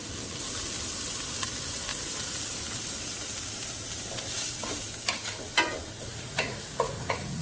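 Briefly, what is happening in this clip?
Chopped onions sizzling as they sauté in a frying pan, with a wooden spatula scraping and tapping the pan as they are stirred.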